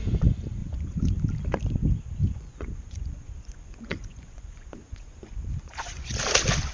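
Lake water sloshing and small splashes as a largemouth bass is held by the lip in the water and released, with a louder splash about five and a half seconds in as the fish swims off. A steady low rumble runs underneath.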